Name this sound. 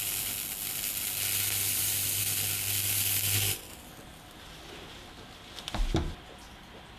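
weld cleaner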